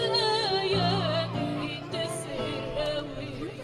Unnamed Road, Tamra, ישראל - singing in a park